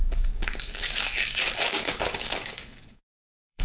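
Trading-card pack wrappers crinkling and tearing as packs are opened and the cards handled: a run of small crackles and clicks. The sound cuts out completely for about half a second near the end.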